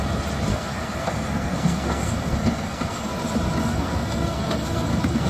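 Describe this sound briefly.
ISEKI TLE4550 tractor's 55 hp engine running steadily under load while its PTO drives a stone burier through the ground.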